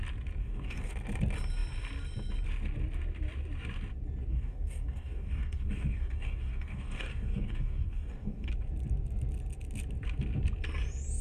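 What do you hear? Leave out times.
Train carriage running along the track, heard from inside: a steady low rumble with irregular clicks and rattles.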